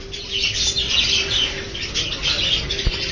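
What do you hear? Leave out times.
Many small birds chirping.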